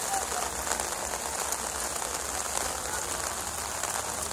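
Steady rain falling on wet ground.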